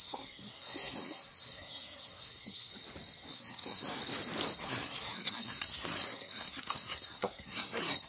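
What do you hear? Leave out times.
Crickets chirping in a steady, high, unbroken trill. Over it come scattered soft clicks and knocks from a hand mixing food in a bowl.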